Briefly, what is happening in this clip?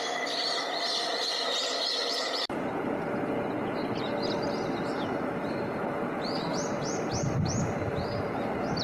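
Small birds chirping in quick repeated runs over a steady background hum.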